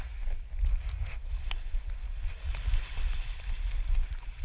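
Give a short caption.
Wind buffeting the microphone of a camera strapped to a running dog.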